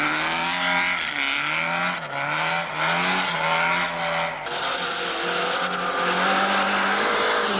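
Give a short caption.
Rally car engine revving hard.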